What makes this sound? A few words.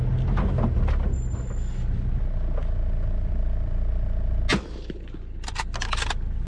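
rifle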